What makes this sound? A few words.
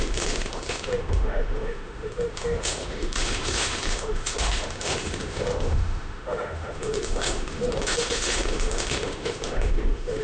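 card pack wrapper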